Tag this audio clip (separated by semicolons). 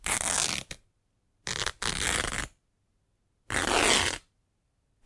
tore; ripped; tearing; tear; rip; cloth; fabric; destroy; clothing; ripping; material